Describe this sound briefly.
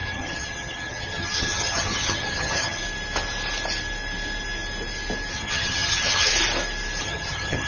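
Rubber floor squeegee pushed through soapy water over a wet rug and floor.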